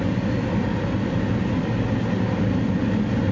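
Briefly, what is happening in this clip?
A moving Amtrak passenger train, heard from inside its dome car: a steady rumble of wheels on rail and running noise.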